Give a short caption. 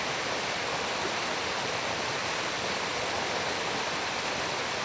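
Mountain waterfall cascading down rocks: a steady, even rush of falling and splashing water.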